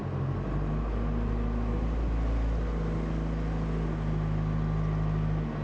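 Diesel engine of a telehandler working hard at steady high revs, its pitch stepping up slightly early on and then holding, as it pushes up a heap of dried maize grain.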